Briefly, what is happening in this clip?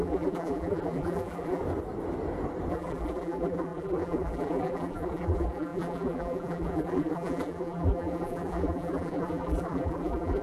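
R68A subway car running at speed, heard from inside the car: a loud, steady rumble of wheels and running gear on the rails with faint scattered clicks.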